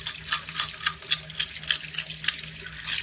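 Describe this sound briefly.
Kitchen tap running into a steel colander of mussels and cockles in a stainless steel sink as the shells are rinsed.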